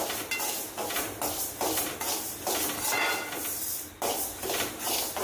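Perforated steel ladle scraping and clinking against a metal kadai as flaxseed is stirred while dry-roasting, in irregular strokes.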